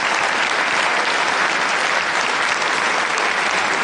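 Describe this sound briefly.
Large audience clapping in a long, steady round of applause, dense and even throughout without pause.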